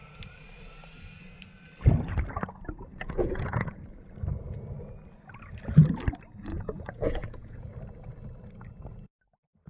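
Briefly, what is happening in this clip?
Underwater: a diver's exhaled air bubbling out in four short, loud bursts, the puffs of air used to blow bubble rings, over a steady low underwater background.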